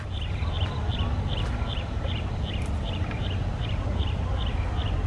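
An animal calling with a steady series of short high chirps, about two or three a second, over a constant low rumble.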